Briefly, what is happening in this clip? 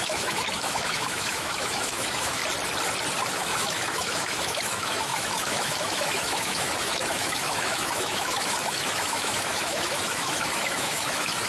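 Stream water flowing steadily, a continuous trickling and splashing.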